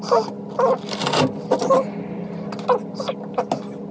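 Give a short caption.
Knife cutting a chocolate slab into pieces on a cutting board.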